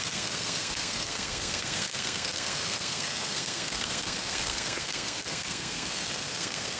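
A steady high hiss with faint scattered ticks through it.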